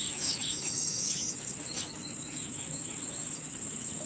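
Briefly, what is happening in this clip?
Steady high-pitched insect drone that runs unbroken.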